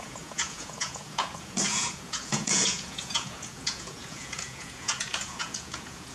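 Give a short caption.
Scattered light clicks and taps of food being handled on plates and a tray on a woven mat.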